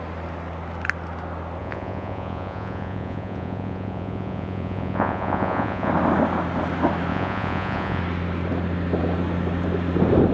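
Road traffic passing, over a steady low hum; the traffic grows louder from about halfway through.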